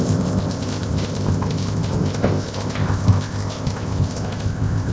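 Steady ambient noise: a low rumble with a crackling, pattering hiss over it, either a vehicle running or rain.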